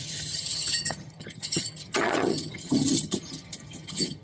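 Steel V-bar tire chains jangling and clinking as they are lifted off the pavement and thrown over a truck's rear tire, with the loudest rattle about two seconds in and a few sharper clanks after it.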